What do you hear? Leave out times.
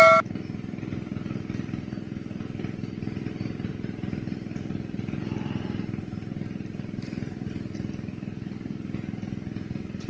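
An engine running steadily at a constant speed, a low drone.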